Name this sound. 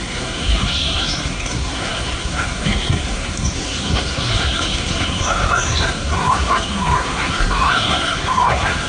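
goose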